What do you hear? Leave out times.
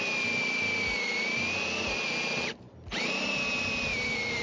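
Ryobi cordless drill with a step drill bit boring a hole through a caravan roof.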